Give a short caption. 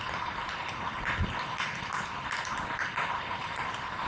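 Wood fire crackling faintly.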